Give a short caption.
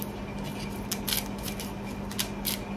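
A deck of tarot cards being shuffled in the hands, giving a continuous irregular run of light card clicks and snaps over a steady low hum.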